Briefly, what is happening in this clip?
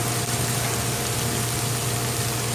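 Garlic-ginger paste sizzling steadily in hot oil in a non-stick pan, with a few faint clicks.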